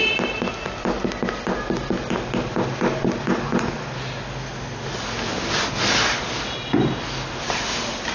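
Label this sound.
finger tapping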